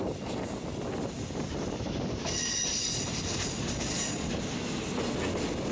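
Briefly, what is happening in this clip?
Steam-hauled passenger train of the 231 G 558 rolling along, heard from an open carriage window as a steady rumble of wheels on rail mixed with wind.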